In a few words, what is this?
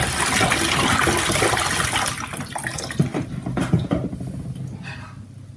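sink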